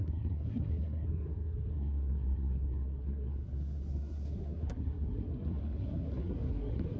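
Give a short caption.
Steady low rumble of a car driving on a snow-covered road, heard inside the cabin: engine and tyre noise.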